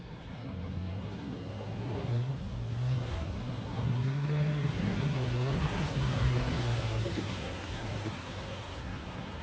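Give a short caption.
Four-wheel drives driving through deep mud one after another, engines revving up and down, with spinning tyres spraying mud.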